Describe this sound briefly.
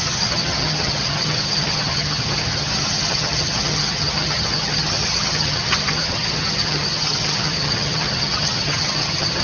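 Insects calling in one continuous high-pitched drone, with a higher, softer layer that comes and goes.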